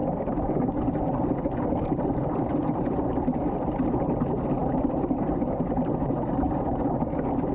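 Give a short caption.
Water draining steadily through a swirling whirlpool vortex into a sink drain, a continuous even rushing of water.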